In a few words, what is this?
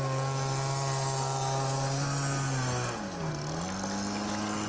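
boat engine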